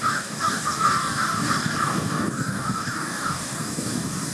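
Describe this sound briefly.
A flock of birds calling together in a continuous, overlapping chatter of short, harsh calls, over low wind noise on the microphone.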